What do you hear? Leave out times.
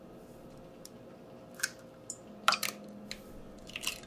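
Eggs cracked against a stainless steel mixing bowl: a series of sharp taps and shell crunches.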